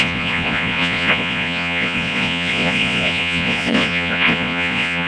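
Steady rushing hiss of running water, like a mountain stream. Two short, louder sounds come about four seconds in.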